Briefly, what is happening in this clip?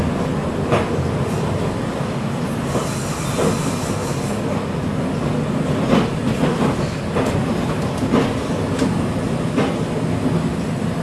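Breda VLC tram heard from inside the passenger car.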